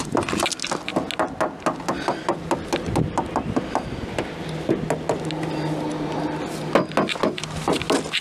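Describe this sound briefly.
Fingers tapping on the steel body panels of a 1970 Cadillac De Ville, many quick taps in runs along the door and side.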